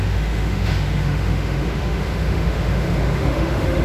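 Steady low background rumble with a hiss over it and no distinct events.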